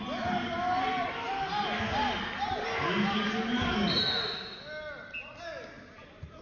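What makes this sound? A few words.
shoe squeak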